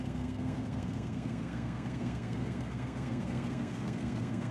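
LS V8 engine of a lifted Chevy Silverado mud truck running steadily at low revs, a deep, even rumble.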